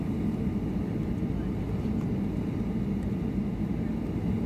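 Steady cabin noise inside a Boeing 757-200 on its landing approach: the even drone of its Rolls-Royce RB211-535E4B engines and the airflow, heaviest in the low range with a strong low hum.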